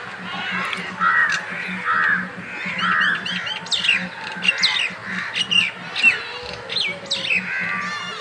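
Several birds calling and chirping, a mix of short repeated chirps and sharp descending whistled calls, with a few harsher crow-like caws. A faint steady low hum runs underneath.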